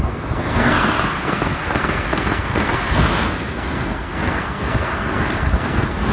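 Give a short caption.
Amtrak Acela Express high-speed electric trainset passing at speed.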